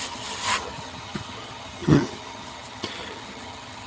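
Fostex D1624 hard-disk recorder running with its cooling fan removed: only a faint steady hum and whine from the unit. A brief rustle at the start, a short noise about two seconds in and a click about three seconds in sound over it.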